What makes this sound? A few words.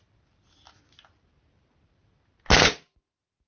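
airsoft pistol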